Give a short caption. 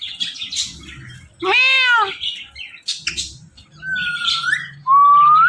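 Indian ringneck parakeets calling.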